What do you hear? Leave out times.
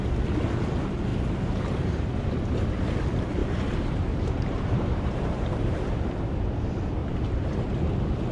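Steady rush of fast-flowing river water in the tailwater below a dam, with wind noise on the microphone.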